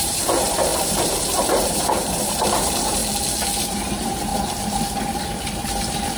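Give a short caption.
Water running steadily from a tap while a plastic feeder cup is scrubbed and rinsed under the stream.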